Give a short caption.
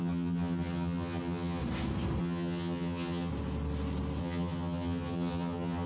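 Inside a LiAZ 5292.67 city bus under way: the YaMZ-53624 engine drones and climbs in pitch as the bus gathers speed.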